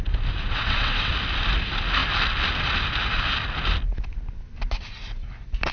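Wind rushing over a camera mounted on the outside of a moving car, with a low buffeting rumble and road noise. The hiss drops away about three and a half seconds in, and a few sharp clicks follow near the end.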